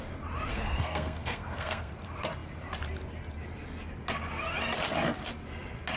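Kids' electric ride-on dirt motorbike moving slowly on concrete: a steady low hum with scattered clicks and rattles.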